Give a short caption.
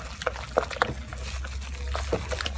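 A stick stirring water in a plastic basin while SLS granules are poured in: repeated sloshing splashes and knocks against the basin.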